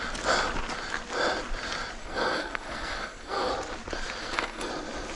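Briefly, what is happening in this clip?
A mountain-bike rider breathing hard, in repeated heavy breaths, while pedalling uphill. The bike rattles over the dirt forest trail underneath.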